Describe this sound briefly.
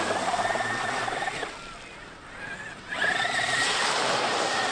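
Traxxas X-Maxx brushless electric RC monster truck blasting through puddles, its motor whine mixed with the rush and splash of sprayed water.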